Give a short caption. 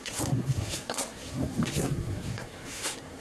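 Rustling and crinkling of a rubber glove and the pad beneath as a gloved hand strokes and handles a newborn kitten.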